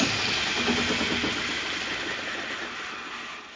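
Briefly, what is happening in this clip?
Hardinge lathe spindle running and cutting a part from a blank, a loud steady machine noise.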